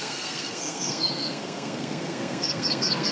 Walking Holme Phasing
Panning a parabolic mic over the reservoir and outflow.
Holme, Kirklees, UK, April 2011